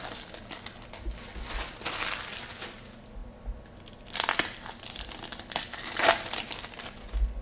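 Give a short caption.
Foil trading-card pack wrappers being torn open and crinkled by hand, in repeated bursts with short pauses between.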